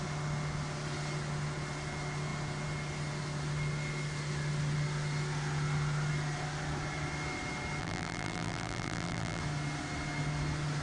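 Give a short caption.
Suzuki 90 hp outboard motor driving a small motorboat at steady planing speed, a constant engine drone with the rush of water.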